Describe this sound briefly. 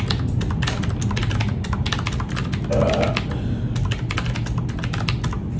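Fast, continuous typing on a Qwerkywriter typewriter-style mechanical keyboard with round keycaps: a steady, dense stream of key clicks.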